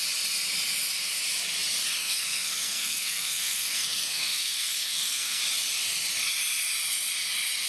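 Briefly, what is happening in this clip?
Steady, loud steam hiss from the open cylinder drain cocks of the industrial 0-6-0 tank locomotive Nunlow as it moves slowly.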